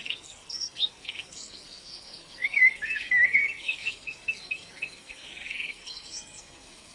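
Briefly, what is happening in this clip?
Birds calling.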